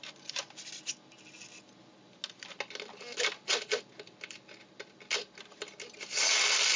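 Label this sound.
hole saw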